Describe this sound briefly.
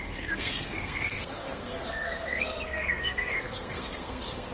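Small birds chirping in short scattered calls, over rustling and handling noises of a cloth sack being tied and held.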